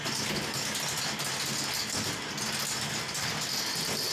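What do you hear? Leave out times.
Large K'nex ball machine running: its motor-driven plastic lifts and gears whir and ratchet, and balls clatter along the plastic tracks in a steady rattle with scattered sharp clicks.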